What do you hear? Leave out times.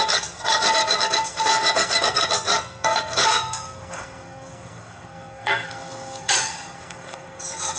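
Slag being cleaned off a 7018 fill pass on steel plate: a long spell of rapid, irregular scraping and tapping of metal on metal, with the plate ringing.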